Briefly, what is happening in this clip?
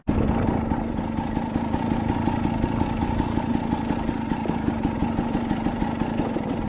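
Two-stroke enduro dirt bike engine heard from the rider's helmet, revving up and down again and again as it picks its way over rock.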